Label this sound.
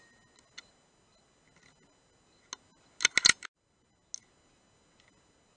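air rifle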